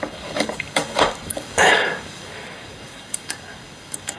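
Clicks of a mains plug being pushed into a mains power unit and its front power button being pressed. A sharp click about a second in is the loudest, with a brief rustle just before two seconds and a few faint ticks near the end.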